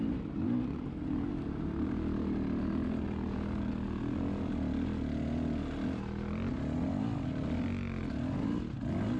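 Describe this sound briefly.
Two-stroke enduro dirt bike engine running under way on a trail, its revs rising and falling with the throttle.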